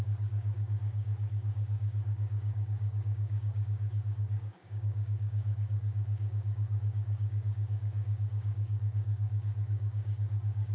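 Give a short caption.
A theta-wave tone.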